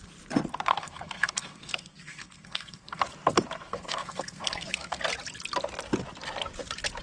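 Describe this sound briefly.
Water splashing and sloshing in a basin as potatoes are washed by hand, in irregular splashes.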